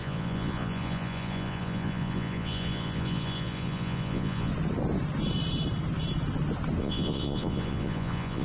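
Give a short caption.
Motorcycle and car engines running as the vehicles ride through shallow floodwater on a street, with a steady engine hum and a wash of noise.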